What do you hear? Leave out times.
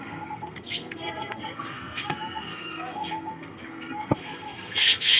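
Birds chirping and cooing in the background.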